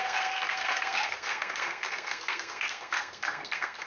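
Audience applauding a comedian onto the stage, the dense clapping thinning to scattered claps as it dies away. A held tone fades out about a second in.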